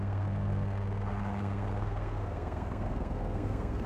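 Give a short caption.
Bell AH-1Z Viper attack helicopters running loud and steady as they lift off and fly past, rotor and turbine together.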